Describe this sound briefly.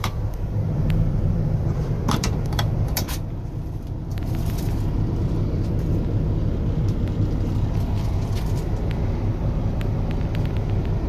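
Kenworth T680 semi truck's PACCAR MX-13 diesel engine idling with a steady low hum, with a few sharp clicks over it.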